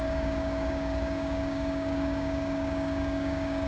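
Small battery-powered Opolar USB desk fan running with a steady drone of two held tones, one higher and one lower. The drone is an odd noise from the fan that the owner takes for a fault, though he suspects the batteries may be to blame.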